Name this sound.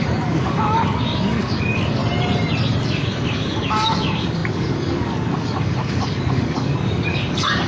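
rooster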